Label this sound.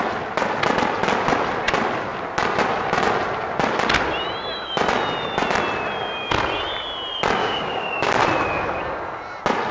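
fireworks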